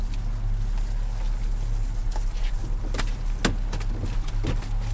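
A 115-horsepower outboard motor idling with a steady low hum. A few sharp knocks sound against it about halfway through.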